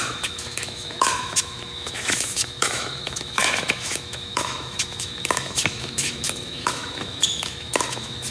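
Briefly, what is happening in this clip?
Pickleball rally.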